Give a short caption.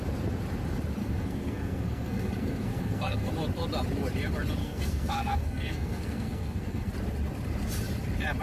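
Steady low drone of a truck's engine and road noise, heard from inside the cab while cruising on a highway.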